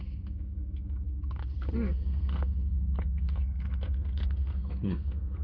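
Two people biting and chewing chocolate-coated ice cream bars, with many small crackles of the chocolate shell and the plastic wrapper and a couple of short "mm" hums, over a steady low hum inside the van.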